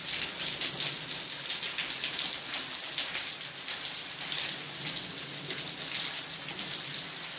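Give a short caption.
Heavy rain falling steadily on pavement and lawns, a dense even hiss sprinkled with the sharp ticks of single drops close by.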